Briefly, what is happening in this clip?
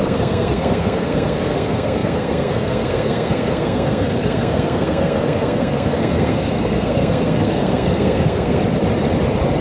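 Pacific Ocean surf breaking and washing up a sandy beach.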